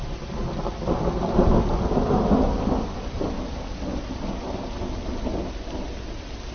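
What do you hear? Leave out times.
Thunderstorm.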